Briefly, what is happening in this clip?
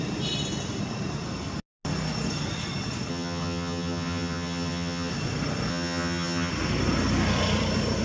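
Steady low outdoor background rumble with a thin, steady high whine over it.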